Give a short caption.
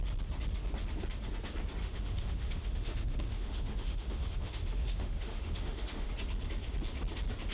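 Steam locomotive's whistle blowing, heard from a carriage window.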